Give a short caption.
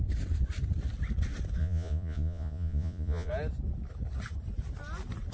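Steady low wind rumble on the microphone.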